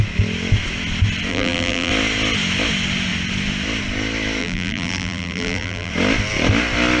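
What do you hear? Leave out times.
Dirt bike engine revving up and down as it is ridden over an off-road enduro course.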